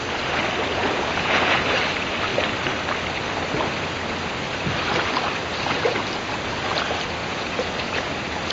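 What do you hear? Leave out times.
River water flowing, a steady even rush from the current running over the shallows.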